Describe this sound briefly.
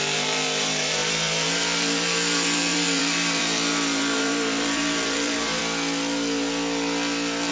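Chevrolet square-body pickup's engine at high revs under load, pulling a weight-transfer sled.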